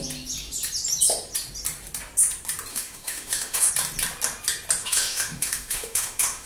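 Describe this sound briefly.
A utensil beating mashed banana and egg in a ceramic bowl.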